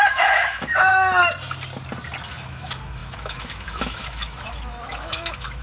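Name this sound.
rooster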